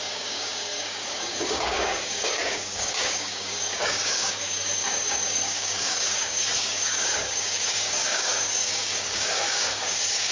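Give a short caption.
Canister vacuum cleaner running steadily with a high whine as the nozzle is pushed across the floor.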